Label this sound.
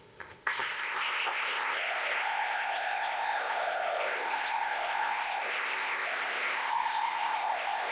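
audience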